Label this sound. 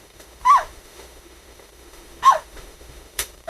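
human scream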